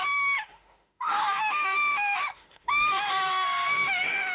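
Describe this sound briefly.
A man making silly vocal noises.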